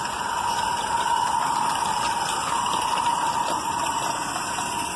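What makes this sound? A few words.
model steam locomotive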